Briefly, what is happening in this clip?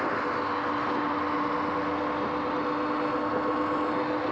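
Sur-Ron X electric dirt bike cruising at a steady speed: a steady whine from its electric motor and drive over a rushing noise of tyres on damp pavement and wind.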